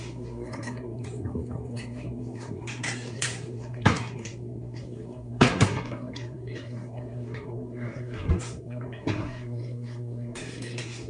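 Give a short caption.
Cloth and rubber-gloved hand wiping kitchen cabinet doors and an oven's glass front, with several short knocks and clacks against the cabinet doors, over a steady low hum.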